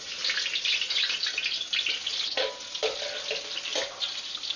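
Cubes of tempeh sizzling as they fry in hot oil in a steel wok. A spatula knocks against the wok a few times in the second half, each knock ringing briefly.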